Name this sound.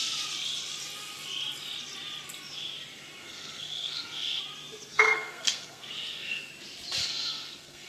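sugar pouring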